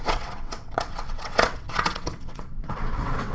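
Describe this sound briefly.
Trading-card packaging handled by hand: a run of crinkling, crackling and clicking.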